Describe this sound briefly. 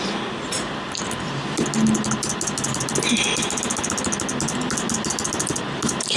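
Computer keyboard typing, faint: a few separate keystrokes.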